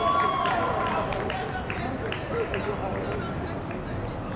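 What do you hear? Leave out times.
Footballers shouting just after a goal.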